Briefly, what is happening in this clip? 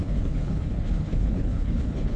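A car driving along a highway at a steady pace: an even, low rumble of road and engine noise that holds steady throughout.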